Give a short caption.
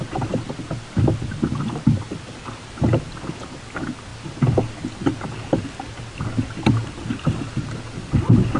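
Choppy sea water slapping and sloshing against the hull of a sit-on-top fishing kayak, in irregular splashes and knocks.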